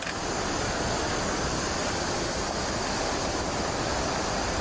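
Water poured into a hot wok over a wood fire, sizzling and hissing steadily as it boils.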